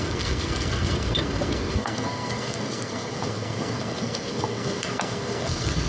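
Light handling noises at a food-prep counter: a few sharp little clicks and taps over a steady background hiss, one about a second in, another shortly after, and a quick pair near the end, as gloved hands work the rolls.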